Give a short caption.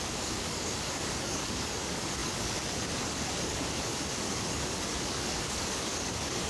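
Huka Falls: the Waikato River rushing through its narrow rock gorge as whitewater rapids, a loud, steady, dense rush of water.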